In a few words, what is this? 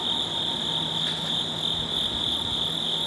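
cricket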